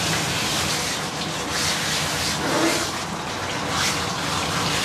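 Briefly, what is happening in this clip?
Water spraying steadily from a hand-held grooming sprayer with a brush head onto a dog's wet, soapy coat in a stainless steel bathing tub.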